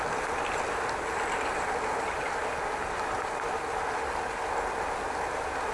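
Steady rushing noise of a bicycle ridden at speed on asphalt, heard through a chest-mounted action camera: wind on the microphone mixed with the tyres rolling.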